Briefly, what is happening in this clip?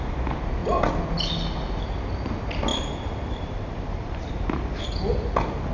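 Tennis ball struck by rackets and bouncing on the court during a rally: sharp hits and bounces at uneven intervals, with short high squeaks between them.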